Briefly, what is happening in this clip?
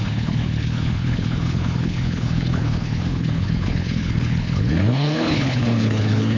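Suzuki inline-four drag motorcycle idling at the starting line.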